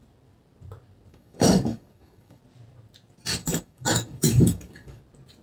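A drinking glass set down on a table about one and a half seconds in, then a metal fork clinking and scraping on a ceramic plate in several sharp strokes while noodles are scooped up.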